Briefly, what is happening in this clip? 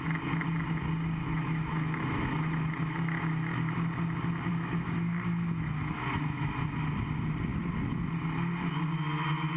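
Gaui 500X quadcopter's electric motors and propellers heard from the onboard camera, a steady hum.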